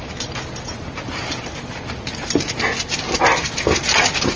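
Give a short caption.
A dog whining at the deer beyond the fence.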